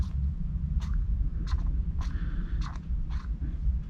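Oiled piston being pushed in and out of a small brass model steam engine cylinder by hand, a short soft click or squish at each stroke, about two a second, over a low steady hum.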